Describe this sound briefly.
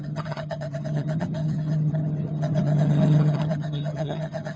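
A tool scraping metal on an engine valve seat.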